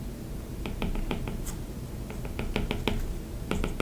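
Stylus tip tapping and scraping on a drawing tablet as a dashed line is drawn in short strokes: a run of faint, irregular clicks.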